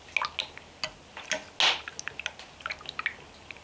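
A spoon stirring a milk and egg mixture in an earthenware pipkin: liquid sloshing, with irregular clinks and taps of the spoon against the pot's sides. The loudest tap comes just under two seconds in.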